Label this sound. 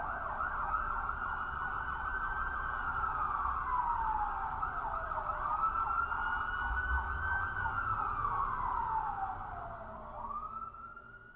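siren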